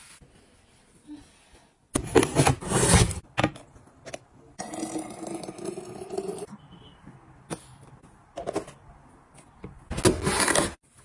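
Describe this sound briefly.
A string of close handling sounds: rustling, scraping and clicks as fabric, gloves and plastic packaging are picked up and handled, in separate bursts.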